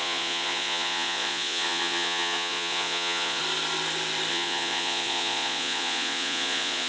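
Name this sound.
jigsaw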